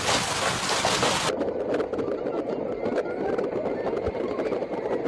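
Large hailstones and heavy rain pelting down in a dense patter of impacts, with wind. About one and a half seconds in, the sound cuts abruptly to a duller, muffled noise.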